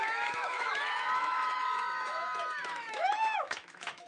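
Crowd cheering at the end of a band's set: several voices whooping together in long held yells, then a shorter yell near the end.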